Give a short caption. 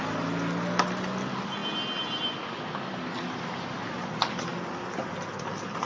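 Street traffic: vehicles running and passing, a steady noisy hum that swells and fades, with a few sharp clicks.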